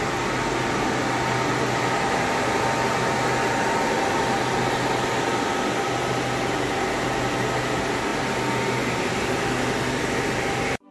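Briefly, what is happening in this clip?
Steady whirring hum of running fans, with a few faint steady tones in it.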